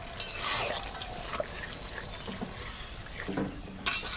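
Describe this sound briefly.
Steel ladle stirring a watery meat-and-potato curry in a large metal pot, the curry sloshing as the ladle scrapes, with several sharp clinks of the ladle against the pot. The water has just been added to the braised meat.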